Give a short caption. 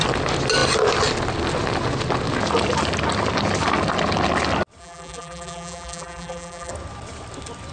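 Metal cookware and utensils clinking and knocking.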